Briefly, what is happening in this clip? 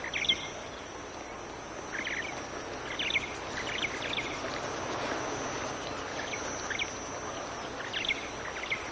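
Savannah ambience: scattered short bird chirps over a steady high insect buzz and background hiss.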